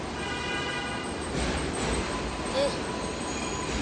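Steady city street traffic rumble. For about a second and a half in the first half, a passing vehicle adds a steady high-pitched whine.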